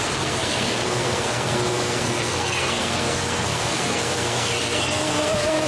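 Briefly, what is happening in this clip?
A flying insect buzzing near the microphone.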